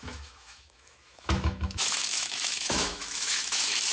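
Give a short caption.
Plastic burrito packaging being crinkled and torn open in bursts, with several sharp knocks in among the rustling.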